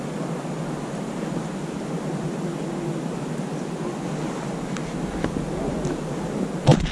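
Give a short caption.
Goose honking.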